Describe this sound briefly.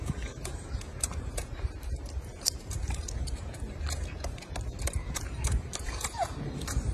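Many small sharp clicks and crackles of eggshell and chewing as a golden snub-nosed monkey peels and eats a boiled egg, over a low rumble.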